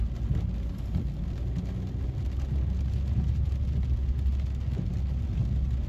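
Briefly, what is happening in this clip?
Inside a car in heavy rain: a steady low engine and road rumble with rain pattering on the bodywork and windscreen.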